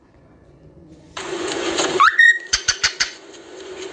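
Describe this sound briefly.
Umbrella cockatoo calling.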